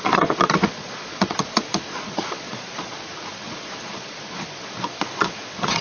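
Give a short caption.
Small irregular metallic clicks and rattles of a screwdriver undoing Torx screws and of loose screws being handled at a car dashboard's display mount, with a few louder sharp knocks of hard plastic and metal scattered through.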